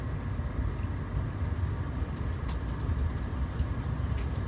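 Inside a car's cabin while driving slowly over a snow-dusted gravel road: a steady low rumble of engine and tyre noise, with a few faint clicks.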